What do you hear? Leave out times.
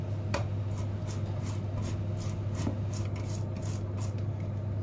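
A block of kaşar cheese being grated on a stainless steel box grater into a glass bowl.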